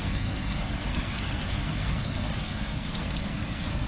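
Wood fire crackling in a steel fire ring, with scattered sharp pops at irregular intervals over a steady low background rumble.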